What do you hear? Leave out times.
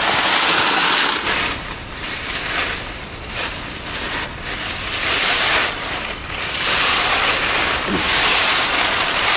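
Dry fallen leaves crunching and rustling in irregular bursts as a person crawls on hands and knees through a leaf-filled stone culvert.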